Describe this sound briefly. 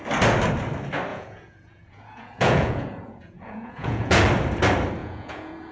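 Front-loader garbage truck tipping a large carry can into its hopper with its overhead lifting arms: the can bangs and crashes loudly several times as it is dumped and shaken out.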